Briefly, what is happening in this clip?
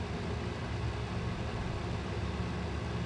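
A steady low engine hum runs without change, with a few faint bird chirps now and then.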